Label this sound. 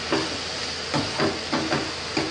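spatula stirring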